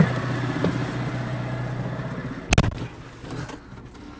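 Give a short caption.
Valtra tractor's diesel engine running steadily.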